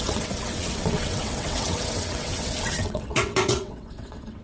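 Kitchen tap running into a sink while something is rinsed off, shutting off about three seconds in, followed by a few sharp clacks.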